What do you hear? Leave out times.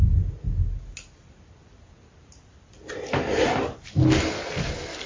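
Hands handling a Samsung Galaxy A-series smartphone and its parts.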